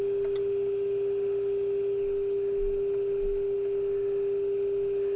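Steady pure test tone from a Zenith vacuum-tube AM radio's speaker, the demodulated test signal fed into its antenna, heard while the antenna coil is tuned toward peak during alignment; the tone gets clearer as the output climbs.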